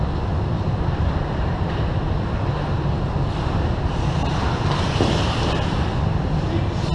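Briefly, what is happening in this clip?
Ice-rink sound of pickup hockey: a steady low rumble.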